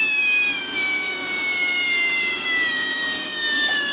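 Small 6-ohm Mabuchi can motor of a slot car running unloaded, its high whine falling slowly in pitch as its supply voltage is turned down from about 16 to under 10 volts.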